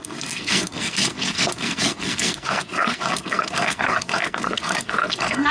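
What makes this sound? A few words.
grinding stone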